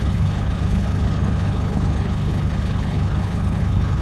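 Engine of a CM F175-B mini asphalt paver running steadily while it lays asphalt, a low, even engine sound with a fast regular pulse.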